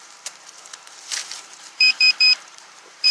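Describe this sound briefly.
Handheld pinpointer metal detector beeping: three quick beeps.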